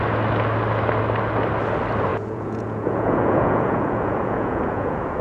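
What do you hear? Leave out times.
Volcanic eruption rumbling as ash and glowing debris blast from the vent.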